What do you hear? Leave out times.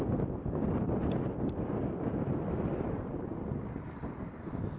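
Jet airliner landing on a runway: a loud, rough rumble of engine noise mixed with wind buffeting the microphone.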